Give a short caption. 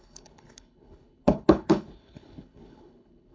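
Clear hard plastic 55-point card holder being handled and snapped shut around a card: faint rustling.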